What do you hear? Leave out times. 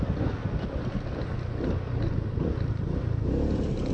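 Honda ADV 150 scooter's 150 cc single-cylinder four-stroke engine running under way on a rough dirt trail, its pitch rising and falling with the throttle.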